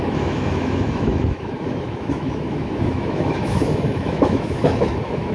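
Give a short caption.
Moving passenger train coach heard from its doorway.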